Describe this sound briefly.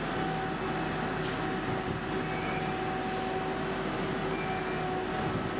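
Sennebogen 880 EQ material handler running as it swings its boom and clamshell grab.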